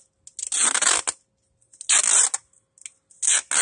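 Duct tape being pulled off the roll in three rips of about half a second each, roughly a second and a half apart.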